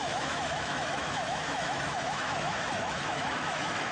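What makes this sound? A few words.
siren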